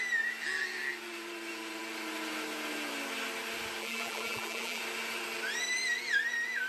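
Electric mixer grinder running steadily with a constant motor hum, grinding the cake mix further. A small child's high-pitched squeals ring out over it at the start and again near the end.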